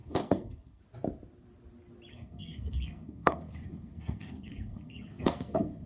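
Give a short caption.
Pet bird chirping repeatedly, mixed with sharp knocks and taps of a mini hockey stick and ball against the floor and the net.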